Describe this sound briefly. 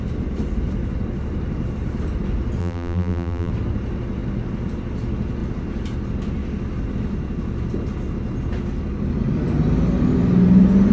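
City bus engine idling at a stop, heard from inside the bus.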